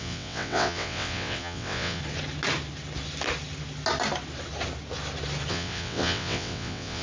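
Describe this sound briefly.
Kitchenware clinking as serving dishes and utensils are handled.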